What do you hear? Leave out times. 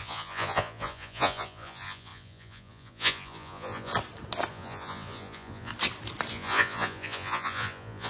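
Glossy slime with soft clay being kneaded, squeezed and stretched by hand, giving a quick, irregular run of sticky clicks and crackles.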